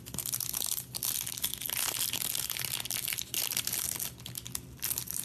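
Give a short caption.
Foil trading-card pack wrappers being torn open and crinkled in the hands, in two long stretches of loud crackling. Between them comes quieter rustling as the cards are flipped through.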